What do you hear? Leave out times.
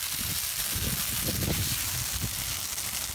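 A brush pile of green, leafy branches burning, giving a steady hiss with scattered crackles.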